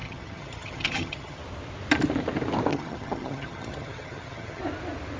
Auf der driving range der Golfanlage.
Das Geräusch der Abschläge mit verschiedenen Schlägern. Im Hintergrund Gespräche einer älteren Dame mit ihrem Golflehrer. Windbewegungen auf dem offenen, abschüssigen Feld.
At the riving range of the golf course. The sounds of swings with different bats. In the distance an older woman talking with ther golf teacher. Wind movements on the steep, open field.
Clervaux, Luxembourg